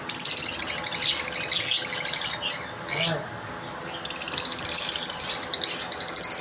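Lovebirds chattering with rapid, shrill chirps, in bursts with short gaps at first and then steadily from about four seconds in.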